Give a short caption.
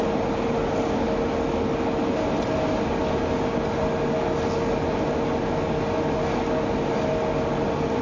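Steady mechanical hum with a constant droning tone, level throughout.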